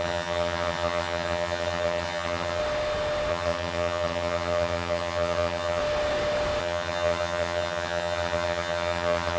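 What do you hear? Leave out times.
RC plane's motor and propeller whining at one steady pitch over a constant rush of air, recorded by the camera on board in flight.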